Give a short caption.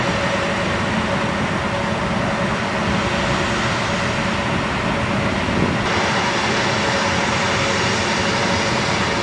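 A-10 Thunderbolt II jets taxiing, their twin TF34 turbofan engines running at taxi power with a steady jet noise and a held whine.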